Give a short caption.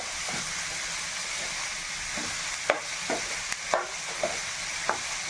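Sliced onions, green chillies and curry leaves sizzling steadily in hot oil in a metal pan.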